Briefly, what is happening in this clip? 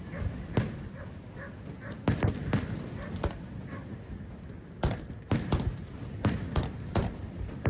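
Aerial firework shells bursting in an irregular string of over a dozen sharp bangs, several coming in quick clusters, with steady background noise between them.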